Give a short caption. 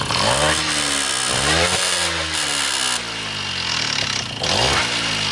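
Tomos moped's two-stroke engine running and being revved repeatedly, its pitch climbing and dropping back several times. It runs with the air filter off and a new small-bore exhaust fitted, part of restricting the moped back to its legal speed.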